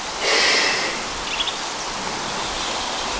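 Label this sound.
outdoor ambience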